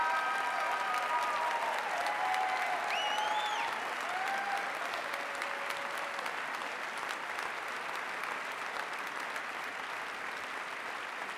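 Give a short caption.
A large theatre audience applauding steadily, an ovation.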